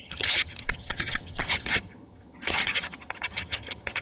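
Close rustling and scratching, with four sharp clicks in quick succession about a second in.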